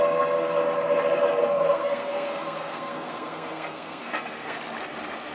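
Bentz jet boat running at speed close by. Its high engine whine dips slightly in pitch and fades over the first two seconds, leaving a quieter steady rush of engine and spray.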